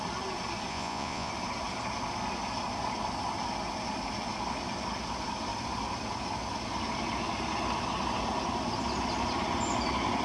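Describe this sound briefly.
Class 47 and Class 33 diesel locomotives' Sulzer engines working hard as they pull away with a heavy train, a steady drone growing louder as they approach.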